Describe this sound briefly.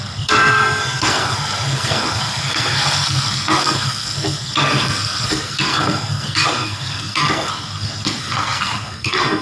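Tiger prawns sizzling in a thick chilli sauce in a metal wok.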